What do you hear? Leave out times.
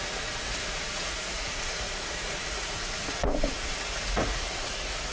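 Food sizzling in a frying pan on the hob, a steady hiss.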